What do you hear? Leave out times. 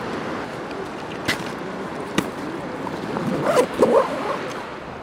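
Camera gear being handled on wet asphalt.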